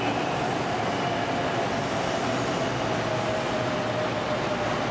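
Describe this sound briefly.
Steady loud rumble and hum of a JR 103 series electric train standing at an underground platform.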